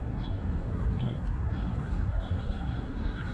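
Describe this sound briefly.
Birds calling now and then over a steady low rumble of outdoor background noise.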